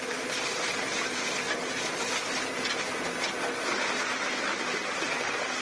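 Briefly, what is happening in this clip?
Industrial crushing machine running under load, a steady dense mechanical clatter with a faint hum underneath.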